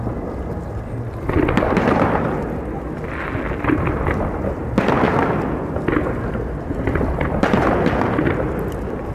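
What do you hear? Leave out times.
Fireworks shells bursting overhead: sharp bangs that fade out in a rumble.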